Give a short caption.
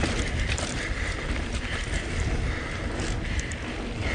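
Mountain bike rolling fast down a dirt singletrack, with wind rumbling on the camera's microphone, the tyres running over dirt and the bike rattling over bumps.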